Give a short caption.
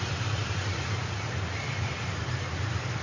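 Freight train of tank wagons rolling past, a steady low rumble of wheels on rail.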